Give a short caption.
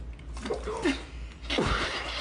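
Two short wordless vocal outbursts.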